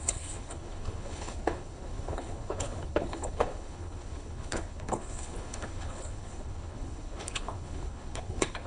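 Small, irregular clicks and taps of hands handling a sewing machine's bobbin, bobbin cover and needle plate while reloading the bobbin, over a steady low hum. The machine is not running.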